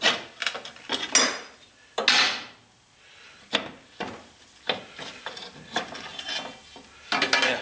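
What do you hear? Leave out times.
Steel leaf-spring leaves from a 1962 Dodge D100 front spring pack being handled on a wooden workbench: irregular clanks and knocks of metal on metal and on wood.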